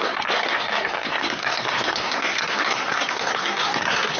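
Audience applauding: many hands clapping in a dense, steady patter after a sung performance.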